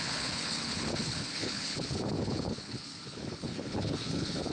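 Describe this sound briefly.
Engine of construction machinery running steadily during a concrete slab pour, with a thin steady whine.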